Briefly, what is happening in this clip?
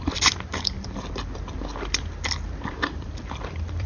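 Mouth sounds of eating instant ramen noodles off a fork: wet smacks, chewing and scattered clicks.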